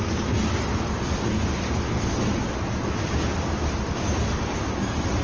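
Freight train cars, a covered hopper and tank cars, rolling past: a loud, steady rumble of steel wheels on the rails.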